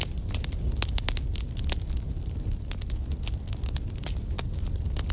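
Wood fire burning in a fireplace: the logs crackle with frequent, irregular sharp pops over a steady low rumble.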